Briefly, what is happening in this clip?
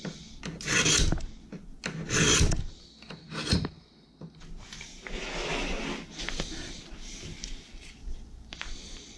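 Hands pulling on and working into disposable gloves: a run of short rubbing and rustling sounds of rubber against skin and plastic, with a few knocks.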